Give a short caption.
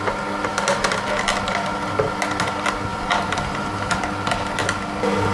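Horizontal slow auger juicer running with a low, steady motor hum, with small irregular clicks and crackles as it presses blended rose hip pulp, the finely ground seeds and skins.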